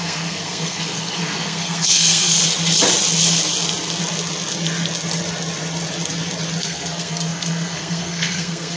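Gunta punugulu batter frying in a paniyaram pan on a gas stove: a steady soft sizzle over a low hum, with a fork scraping and tapping the pan as the balls are turned. A brighter burst of sizzling comes about one and a half seconds in, and the fork clicks against the pan about two and a half seconds in.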